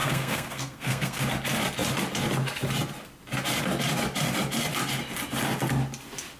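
Scissors scraping and cutting through packing tape and cardboard on a shipping box, a run of rasping strokes with a short pause about three and a half seconds in.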